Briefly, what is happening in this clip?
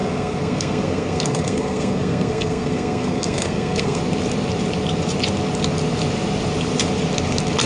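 Aluminium foil wrapper crinkling as it is handled and opened.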